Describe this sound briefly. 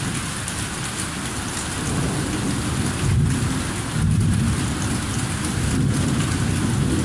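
Thunderstorm: steady rain hissing, with several low rolls of thunder.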